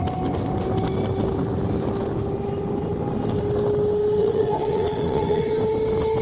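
Electric multiple unit (EMU) suburban train running, with a steady rumble of wheels on rail and a whine from the traction motors that rises slowly in pitch as the train gathers speed.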